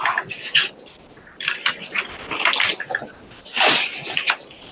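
Irregular scuffs and rustles of a cloth rubbing across a chalkboard, in short bursts that cut in and out.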